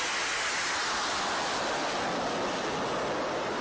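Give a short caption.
F-35B fighter jet engine running, a loud roar with a steady high-pitched whine.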